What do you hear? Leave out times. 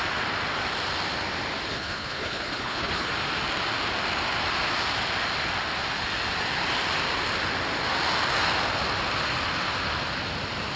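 Aerojet Rocketdyne RS-25 liquid-hydrogen/liquid-oxygen rocket engine firing steadily in a hot-fire test.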